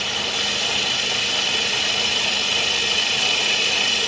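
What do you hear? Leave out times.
CNC mill spindle running an Accusize 82-degree indexable carbide countersink as it cuts aluminium under coolant: a steady machining whine over a hiss, with no breaks.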